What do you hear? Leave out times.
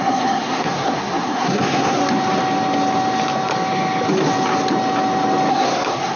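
Kodak 9125c high-volume document scanner feeding and scanning a stack of paper sheets in colour duplex. A steady motor whine runs under a regular rhythm of paper swishes and roller rattles.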